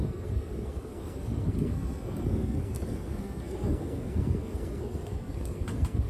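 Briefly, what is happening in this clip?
Wind buffeting the microphone, an uneven low rumble that rises and falls.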